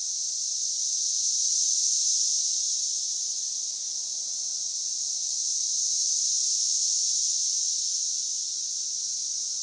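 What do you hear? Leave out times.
Chorus of cicadas in a tree.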